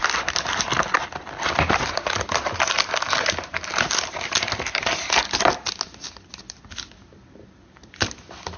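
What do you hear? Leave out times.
Foil trading-card pack wrapper from a 2018 Panini XR football box being torn open and crinkled. The crinkling and tearing comes in two long bouts.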